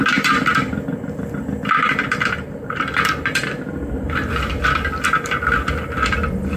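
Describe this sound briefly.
Slate pencils handled in a metal bowl of water, clinking and scraping against one another and the bowl in bursts of quick clicks.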